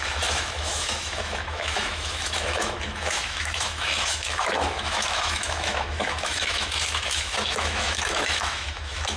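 Dishwashing by hand in a sink of soapy water: kitchen knives scrubbed with a sponge, with sloshing water and scattered clicks and scrapes of the blades, the loudest about four and a half seconds in. A steady low hum runs underneath.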